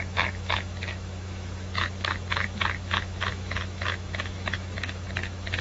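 Pink silicone grooming brush making short scratchy rubbing strokes, in a quick run of four, then a steady train of about three a second.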